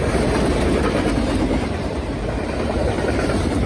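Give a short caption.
Norfolk Southern freight train passing close by.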